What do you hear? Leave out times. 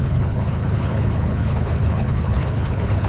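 Can-Am side-by-side UTV engine running steadily as it drives along a rough dirt track, heard from the driver's seat as a low drone.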